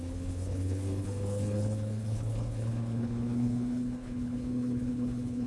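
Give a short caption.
Spec Miata's four-cylinder engine droning at low revs from inside the stripped race car's cabin while the car rolls slowly.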